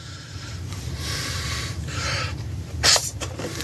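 A man's breathing and the rubbing of a latex balloon being handled, over a steady low rumble, with one short sharp snap about three seconds in.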